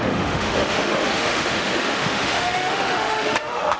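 Loud, even roar of noise following an explosion on a city street, as the blast's debris and dust come down, with two sharp cracks near the end.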